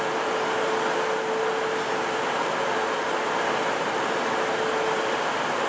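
Train noise: a steady drone with a constant mid-pitched hum.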